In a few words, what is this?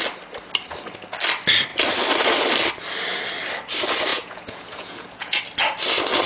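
noodle slurping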